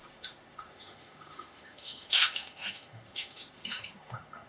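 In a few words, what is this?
card pack wrapper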